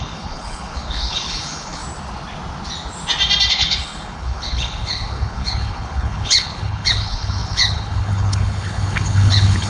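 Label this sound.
goat kid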